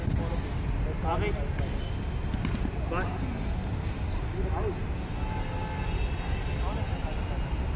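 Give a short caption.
A football being kicked on artificial turf: a few sharp thuds spread through.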